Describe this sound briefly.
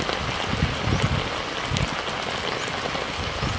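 Grilled fish sizzling and crackling on a grill.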